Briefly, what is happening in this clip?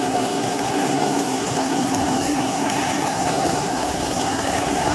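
Portable milking machine's vacuum pump unit running at a steady pitch, a constant engine-like hum.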